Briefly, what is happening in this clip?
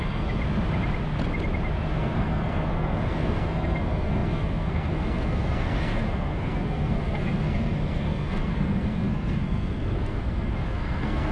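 Steady road and traffic noise from riding a motorbike through town traffic: a continuous low engine drone and rumble, with cars and a bus close by.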